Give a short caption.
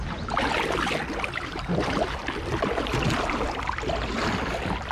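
Kayak paddles dipping and splashing in calm water, with irregular drips and splashes as the blades pull through and lift out.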